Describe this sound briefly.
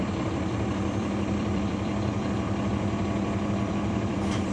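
Caterpillar C13 ACERT diesel engine of a NABI 416.15 transit bus, heard from inside the bus while running.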